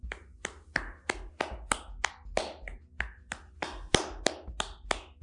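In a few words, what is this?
hand slapping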